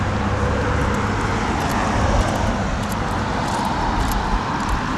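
A steady distant rumble with a hiss over it, and faint irregular ticks.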